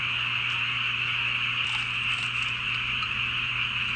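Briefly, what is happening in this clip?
A dense, steady chorus of many frogs calling together.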